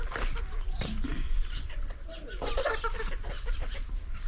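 Domestic hens clucking at intervals, mixed with short scratchy clicks and rustles.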